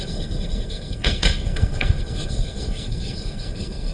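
Chalk writing on a chalkboard: faint scratching of the strokes, with a few sharp taps as the chalk strikes the board, two close together a little over a second in.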